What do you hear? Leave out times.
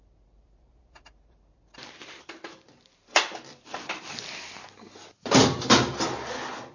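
Sheet-metal sliding guard door on a CNC milling machine's enclosure being worked, with several thunks and scraping rattles.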